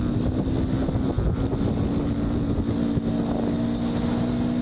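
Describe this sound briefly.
Dirt bike engine running hard at speed, its pitch falling as it slows for a bend and rising again as it speeds up, under heavy wind noise on the microphone.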